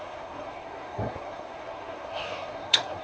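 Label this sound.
spoon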